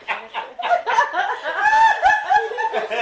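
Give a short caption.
A group of people laughing at a joke's punchline, several voices of chuckles and laughs overlapping.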